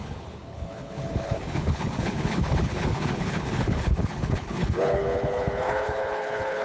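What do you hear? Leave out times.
A steady rumble of a train running, heard from the carriage.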